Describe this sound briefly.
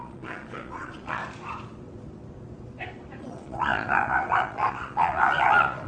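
Neighbor's dogs barking.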